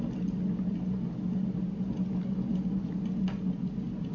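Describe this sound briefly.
Steady low droning hum of an added background ambience track.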